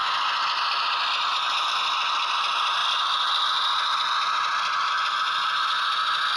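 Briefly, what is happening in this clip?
HO-scale model train running on the track: a steady mechanical rattle and clatter of the wheels and the locomotive's motor and gears.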